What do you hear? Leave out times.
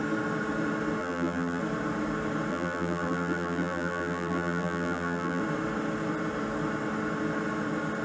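xTool D1 Pro 10 W diode laser engraver running as it burns a design into a wooden tag. It makes a steady hum of several tones from its fan and motors.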